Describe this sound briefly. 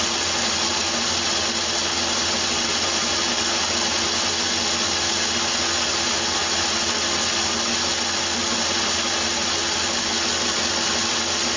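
Myford ML7 lathe running steadily while turning down the diameter of a steel shaft, the cutting tool taking a continuous cut. The sound is a constant, even machine noise with a steady hum.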